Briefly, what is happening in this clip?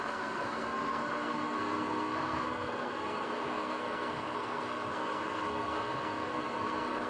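Sur-Ron X electric dirt bike under way: a steady motor and drive whine whose pitch drifts slowly up and down with speed, over a constant hiss of tyre and wind noise.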